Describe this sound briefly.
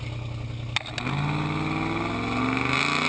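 Chevy Blazer's engine running under load as the truck churns through mud.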